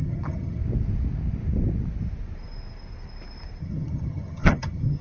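A low, uneven rumble, then about four seconds in two sharp clicks close together as the tailgate latch of a Ford Fiesta hatchback releases and the tailgate is lifted.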